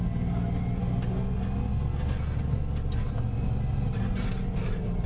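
Fendt 820 tractor engine running steadily, heard from inside the cab, with a few short knocks from the machinery.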